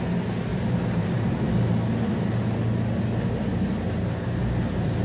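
MV Oceana high-speed ferry under way: its engines drone steadily with a strong low hum, under an even rush of wind and water over the open deck.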